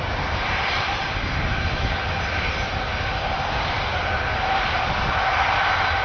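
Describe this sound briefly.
Jet airliner engines running on the runway with a steady whine that slowly builds.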